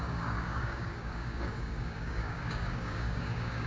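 Steady low rumble of an idling vehicle engine, with a single faint click a little before three seconds in.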